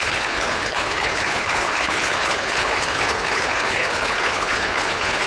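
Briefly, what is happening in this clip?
Applause.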